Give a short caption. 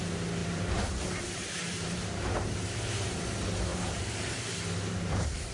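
Outboard engines of a Cape Horn 32T center-console boat running steadily at cruising speed, with water rushing past the hull and wake, the hull now and then thumping on waves, and wind buffeting the microphone.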